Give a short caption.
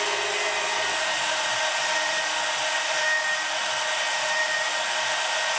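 CNC router's electric spindle running at speed, a steady high whine, with the bit cutting slot pockets into the spoilboard.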